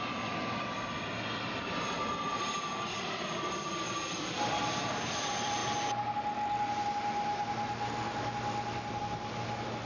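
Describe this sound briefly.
ATR 72-500 twin-turboprop airliner on landing approach, flying over with a steady propeller and engine drone.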